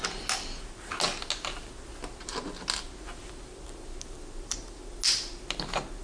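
Plastic Lego pieces being handled and pressed together: scattered light clicks and small taps, the sharpest click about five seconds in.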